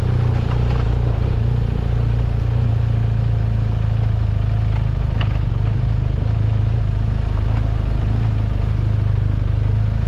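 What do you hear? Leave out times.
Vehicle engine running steadily under load on a mountain-pass climb, with a few light clicks and knocks.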